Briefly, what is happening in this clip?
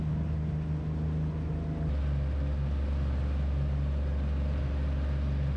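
A passenger boat's outboard motor running steadily at cruising speed, a loud drone, with water rushing along the hull from the wake. The drone's tone changes abruptly a few times.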